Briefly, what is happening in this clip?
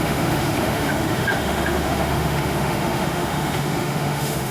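Caterpillar D5K crawler dozer's four-cylinder diesel engine running steadily under load as the dozer pushes soil, with short squeaks and clanks from its steel tracks now and then.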